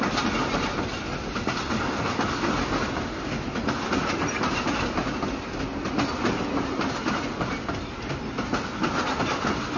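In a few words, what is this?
train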